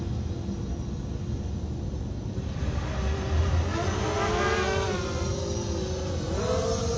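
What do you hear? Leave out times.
Blade 200 QX quadcopter's motors and propellers buzzing in flight, the pitch rising and falling constantly with throttle changes. Several louder surges come and go.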